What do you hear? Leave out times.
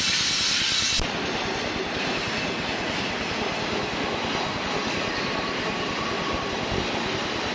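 Diesel locomotives of a BNSF double-stack intermodal train working upgrade, a steady heavy engine drone mixed with the rumble of the passing train.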